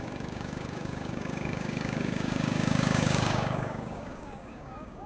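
A motor vehicle driving past close by. Its engine and tyre noise swell to a peak about three seconds in, then fade away.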